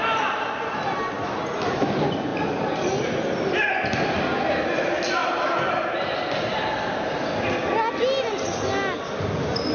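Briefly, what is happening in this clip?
Futsal game sound on a wooden indoor court: players' shouts and calls overlapping.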